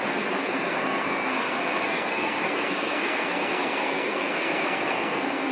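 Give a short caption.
Yellow railway track-maintenance machines running along the line.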